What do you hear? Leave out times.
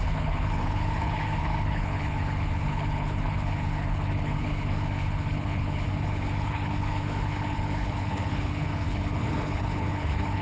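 Air-cooled flat-six engine of a 1985 Porsche 911, heard from inside the car.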